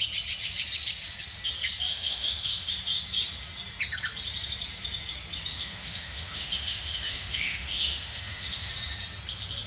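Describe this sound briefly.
Insects and birds chirping together.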